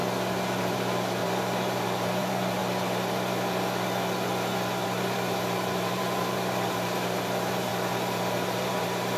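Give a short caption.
Speedaire electric air compressor running steadily under load, its motor and pump filling the tank, with a steady low hum.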